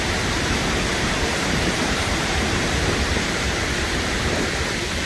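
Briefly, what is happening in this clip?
Steady rushing of a waterfall and the fast creek below it, an even, unbroken wash of water noise with a heavy low rumble.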